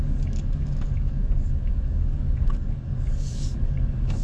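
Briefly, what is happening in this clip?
Steady low road and engine rumble heard inside the cabin of a moving Toyota HiAce van.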